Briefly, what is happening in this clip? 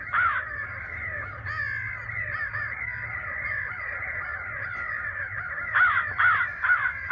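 Crows cawing in a dense, steady chorus.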